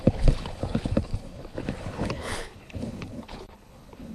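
Irregular knocks and taps on a kayak's hull, easing off about two seconds in.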